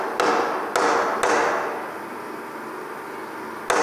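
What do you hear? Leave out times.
Hammer blows on a steel plate clamped in a milling-machine vice, seating it down onto the parallels.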